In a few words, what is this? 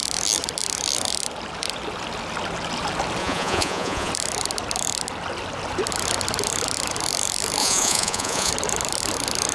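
fishing reel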